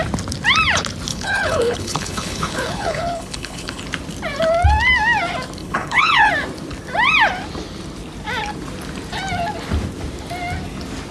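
Newborn puppy crying in repeated short, high-pitched squeals, each rising and then falling in pitch, some coming in quick pairs.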